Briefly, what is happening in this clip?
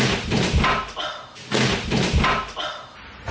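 Large cardboard mattress box being wrenched and torn open by hand: a handful of loud thumps and rips as the flaps and packaging give.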